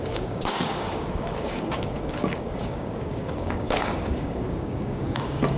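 A baseball popping into a leather glove: two sharp pops about three seconds apart, with a fainter knock between them.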